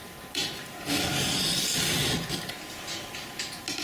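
Steel knife blade stroked along a wet medium-grit diamond sharpening stone: a soft rasping scrape about a second in, lasting over a second, with a light tick just before it. The blade is being honed to raise an edge on a dull old knife.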